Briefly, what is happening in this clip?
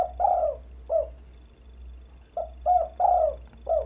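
Spotted dove (derkuku) cooing.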